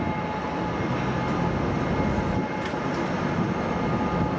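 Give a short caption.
Freightliner Class 59 diesel locomotive, with an EMD two-stroke V16 engine, running past at close range with a steady high whine over a deep engine rumble, hauling hopper wagons.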